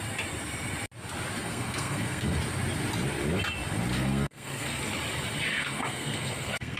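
Busy street noise: a steady din of traffic with scattered clinks, cut off abruptly and resumed twice. Midway, a pitched sound rises for about a second.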